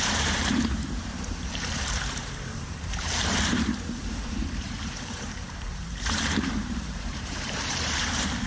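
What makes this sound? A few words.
water waves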